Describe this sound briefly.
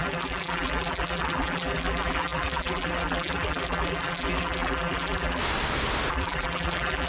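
Steady rushing roar of a nearby waterfall, even and unbroken throughout.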